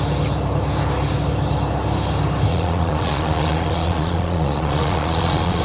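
Diesel engine of a large Case IH four-wheel-drive tractor droning steadily at a distance as it pulls an air seeder across the field.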